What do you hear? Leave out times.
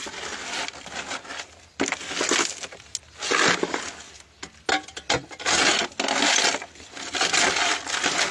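Digging by hand in a cramped earth-and-rock tunnel: irregular scraping and crunching of soil and stones being scooped into a bucket, in short bursts with pauses between.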